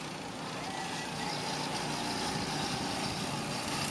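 Several go-kart engines running as the karts lap the track, a steady engine drone that grows slightly louder about one and a half seconds in.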